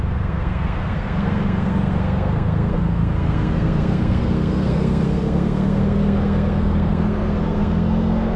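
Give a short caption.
Motorcycle engine running while riding along the road, with a steady rush of road noise.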